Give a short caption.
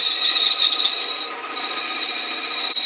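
Bandsaw cutting through a wooden clamp jaw.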